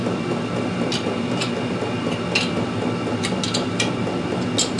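Light metallic clicks of a spanner on hex-head bolts as the motor's mounting bolts are tightened, about eight scattered clicks with the sharpest near the end, over a steady background hum.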